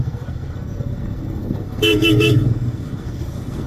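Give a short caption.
Motorcycle engine running steadily under way.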